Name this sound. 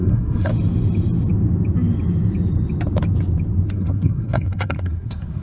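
microphone handling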